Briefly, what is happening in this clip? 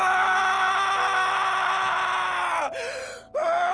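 A man's voice screaming a long, drawn-out 'AAAAH' in three stretches.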